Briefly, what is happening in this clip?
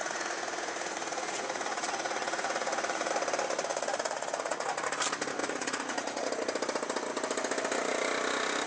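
Passenger train running past.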